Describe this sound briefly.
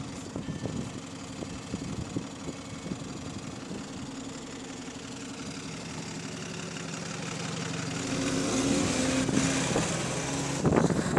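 Double-decker bus engine with a broken cooling fan running at a stop, a steady multi-tone drone.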